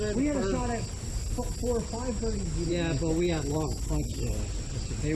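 Crickets chirring in a steady, continuous high-pitched drone, with men's voices talking indistinctly over it in several short stretches.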